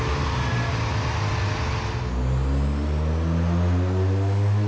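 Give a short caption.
Mazda RX-7 FD's turbocharged twin-rotor rotary engine under load on a chassis dyno. Its revs fall away.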